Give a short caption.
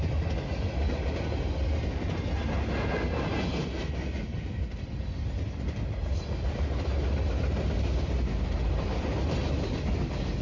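Freight train cars rolling past close by: a steady rumble of steel wheels on rail that swells and eases slightly as the cars go by.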